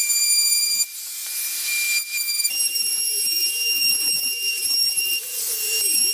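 DeWalt cordless palm router fitted with a quarter-inch straight bit, running with a steady high-pitched whine while it cuts a rabbet along the edge of a plywood sheet. The level drops about a second in. A little later the whine steps up in pitch, and a wavering lower hum from the cut comes in under it.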